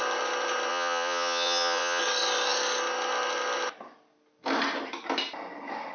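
Kitchen knife in a holder jig being ground against a spinning sandpaper-covered wheel driven by a homemade plywood lathe: a steady motor hum under a scraping hiss that swells twice as the blade is passed along the wheel. The machine sound cuts off suddenly about three and a half seconds in, followed by a few light knocks and clicks of handling the wheel.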